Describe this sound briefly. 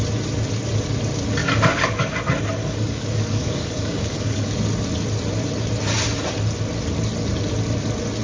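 Onions, tomatoes and peppers sizzling in a grill pan over a gas flame: a steady hiss over a low hum.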